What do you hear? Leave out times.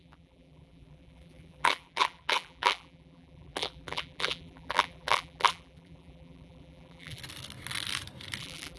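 Hard plastic toy fruit handled on a wooden table: sharp clicks and taps of the plastic pieces, with scratchy tearing bursts as the Velcro-joined halves of a toy pineapple and a bunch of grapes are pulled apart.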